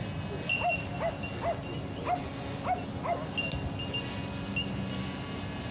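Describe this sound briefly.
A dog barking.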